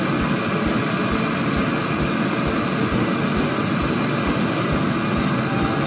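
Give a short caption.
Hand-held gas brazing torch burning with a steady hiss while brazing a copper pipe joint on a refrigerator compressor.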